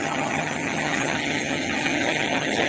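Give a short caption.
Engine of an off-road 4x4 running steadily.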